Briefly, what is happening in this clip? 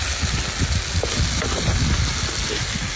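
Chopped tomatoes and green peppers sizzling in a frying pan over a wood fire while being stirred with a wooden spoon.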